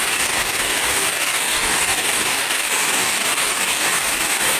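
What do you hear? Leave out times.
Heavy rain pouring steadily, driven by strong wind.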